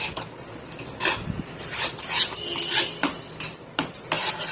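Metal spoon scraping and clicking against a white ceramic bowl in irregular strokes while stirring spice powders into curd.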